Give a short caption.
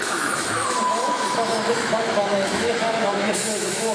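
Diesel pulling tractor on a full-power run.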